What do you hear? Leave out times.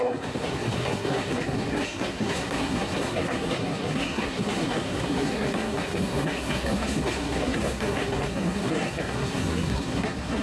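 Amtrak passenger train passing close by: a steady rumble and the clatter of its wheels over the rail joints.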